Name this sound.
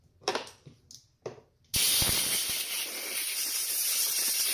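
aerosol spray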